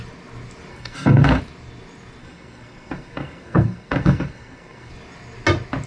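Handling knocks and thuds as a raw beef steak is turned and rubbed on a ceramic plate and an olive oil bottle is handled: one loud thud about a second in, then a scatter of lighter knocks and clicks.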